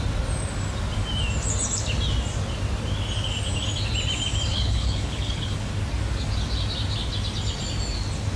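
Small birds chirping and trilling, with short high calls scattered throughout and a busier run of trills in the middle and again near the end, over a low steady hum.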